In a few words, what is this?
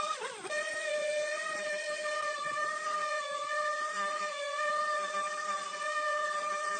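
chainsaw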